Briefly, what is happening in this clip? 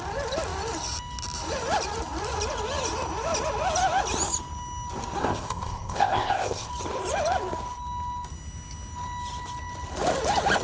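Axial SCX10 radio-controlled crawler's brushed 540 electric motor and gearbox whining in bursts that rise and fall with the throttle, with a steady high whine underneath. Its tyres and chassis clatter and scrape over loose rocks.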